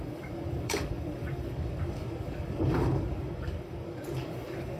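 Kitchen handling noises over a steady low hum: a sharp click about a second in and a dull knock about three seconds in, as containers and utensils are handled at a counter.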